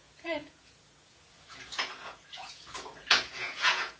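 Bath water splashing and sloshing as a toddler's hands move through it, an irregular run of splashes in the last two seconds.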